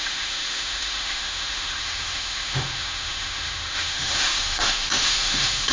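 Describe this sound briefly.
Minced frog stir-fry sizzling steadily in a black wok.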